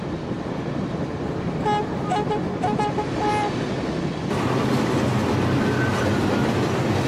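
Electric passenger train passing on the line, a steady rolling rush that grows louder about four seconds in. A few short pitched notes sound about a third of the way through.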